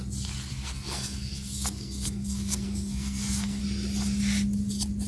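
Gloved hand scraping and scooping crumbly soil away from the base of a cassava plant and its roots, making irregular scratching and crumbling rustles. A steady low hum runs underneath.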